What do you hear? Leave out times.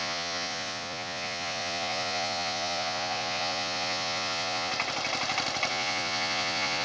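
Single-cylinder diesel engine of a two-wheel power tiller running steadily under load as it ploughs through waterlogged paddy mud.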